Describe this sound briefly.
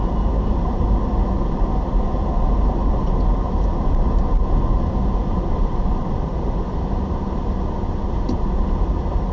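Steady low rumble of a car's engine and tyres heard from inside the cabin while driving in town traffic.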